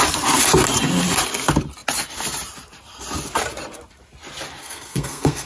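Crumpled kraft packing paper and a cardboard shipping box rustling and crackling as they are handled, for about two seconds. Later come a few light knocks of a cardboard box against a wooden desktop.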